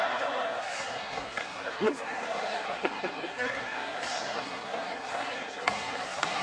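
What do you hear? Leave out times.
Hockey pucks and sticks knocking against the rink boards and glass, echoing in a large ice arena.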